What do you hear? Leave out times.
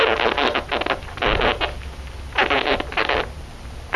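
Sugar gliders crabbing: a loud, rasping, rapidly pulsing buzz, the defensive warning call of an upset glider.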